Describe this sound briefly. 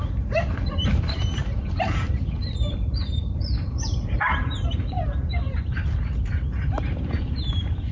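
Dog barking in short, sharp yaps.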